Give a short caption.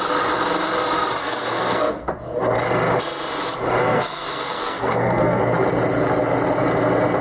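Harbor Freight drill press running with a 1.5-inch hole saw cutting through the insert plate: a steady motor hum under the rasp of the saw teeth.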